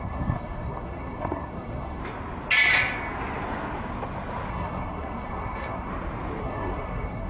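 Bicycle riding slowly, with a steady rush of wind and tyre noise; nearly three seconds in comes one sharp metallic clank that rings briefly and fades.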